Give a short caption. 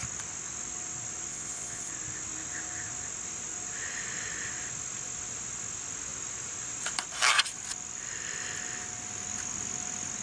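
Outdoor summer chorus of insects: a steady high-pitched trill.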